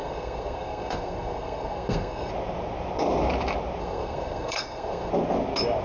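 Gunshots on an indoor shooting range, single sharp reports about a second apart, the loudest about three seconds in with a long echoing tail. Lighter metallic clicks come near the end.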